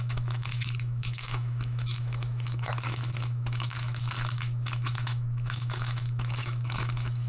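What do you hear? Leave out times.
Foil trading-card booster pack being crinkled and torn open: a run of crackling rustles with several sharper tearing crackles.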